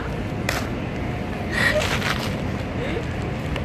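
Steady outdoor background noise, with a short burst of a person's voice right at the start, a faint click just under a second in, and another brief burst of voice about two seconds in.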